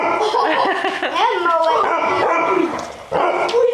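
Barbet puppies yipping and barking in rough play, a dense run of short, high, overlapping calls.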